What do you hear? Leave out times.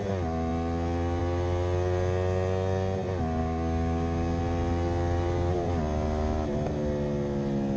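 Yamaha YZF-R3 parallel-twin engine under hard track riding: the pitch climbs and drops many times over as the rider accelerates, changes gear and rolls off for corners.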